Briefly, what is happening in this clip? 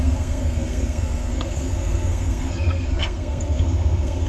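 Water bubbling steadily through a glass percolator bong during one long inhale, a deep continuous churning gurgle.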